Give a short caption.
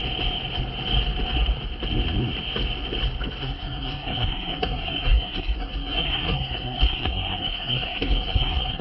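Wind buffeting the microphone and water rushing and slapping under a windsurf board sailing fast through chop: a loud, steady rumble.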